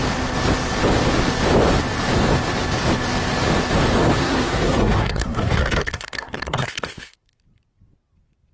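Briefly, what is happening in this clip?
Wind rushing over the onboard camera of a Bixler foam RC plane in flight, with the steady whine of its electric motor and propeller.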